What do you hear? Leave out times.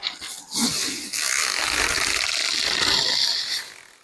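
Backing sheet being peeled off clear hot-fix rhinestone transfer tape.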